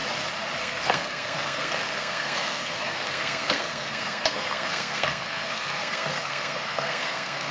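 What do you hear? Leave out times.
Dried acorn jelly strips and sliced vegetables sizzling in a frying pan as a wooden spoon stirs them, with a few sharp clicks of the spoon against the pan. The soy-sauce liquid has nearly cooked down.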